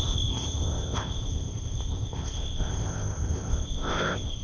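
Crickets chirring in a steady, high-pitched chorus, with a faint low rumble underneath.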